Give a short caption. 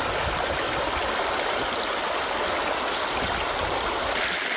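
Stream water running steadily over rocks.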